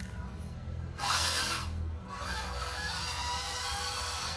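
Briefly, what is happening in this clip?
Electric motor and gearbox of an MN82 Pro RC crawler truck whining in about six short bursts of throttle, the pitch rising as each burst spins up.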